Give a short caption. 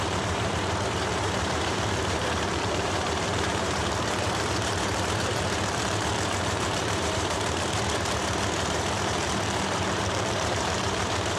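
Two no-prep drag cars' engines running loud and steady at the starting line.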